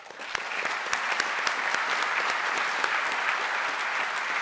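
Large audience applauding in a big hall: a dense wash of many hands clapping that swells in quickly and then holds steady.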